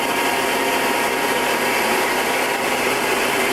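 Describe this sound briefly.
Short Tucano's Garrett TPE331 turboprop engine and propeller droning steadily in flight: an even, dense hum with several steady tones.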